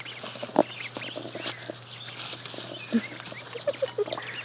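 Young ducks calling with many short high peeps and a few lower, quack-like notes, over scattered light clicks, with one sharp knock about half a second in.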